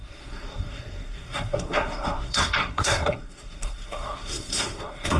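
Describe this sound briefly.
Sharp knocks of a hand tool tapping a sawn stone block down into its bed on top of a block wall.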